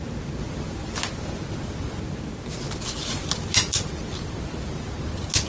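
A paper planner sticker being handled and pressed onto a planner page: a few sharp light clicks and taps, the loudest a little past halfway, with a faint papery rustle just before it.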